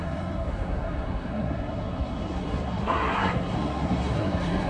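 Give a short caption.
Lorries and cars passing in steady traffic, with engine and tyre noise throughout, and truck horns sounding over it: a short toot, a few quick rising whistles, a brief blast.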